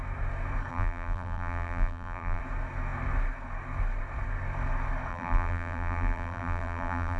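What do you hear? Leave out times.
2019 Yamaha EX WaveRunner's three-cylinder four-stroke engine and jet pump running steadily under way, with water rushing past the hull. A strong, uneven low rumble suggests wind buffeting the microphone as well.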